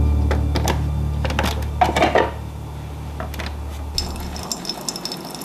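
Hard plastic clunks and clicks as a Keurig coffee maker's water reservoir and its lid are handled, the loudest a quick cluster between one and a half and two and a half seconds in. About four seconds in, a fast, high ticking buzz starts up from the brewer.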